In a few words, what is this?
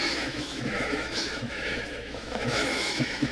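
video playback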